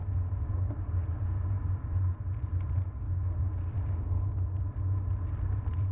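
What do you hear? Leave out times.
Steady low rumble of a car's engine and tyres heard from inside the cabin while driving on a wet road, with a faint steady whine above it.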